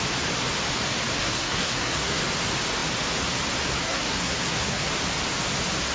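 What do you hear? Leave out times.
Waterfall in heavy flow, a loud steady rush of water cascading down stepped rock ledges into the pool below.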